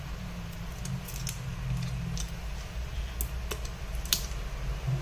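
Light, sharp clicks and taps, about six in all and the strongest about four seconds in, as fingers press the iPhone 11 Pro's display flex connectors onto the board and handle the screen, over a steady low background rumble.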